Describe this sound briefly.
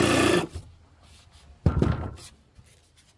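Cordless jigsaw cutting through a polystyrene radiant-floor insulation panel, making pipe holes.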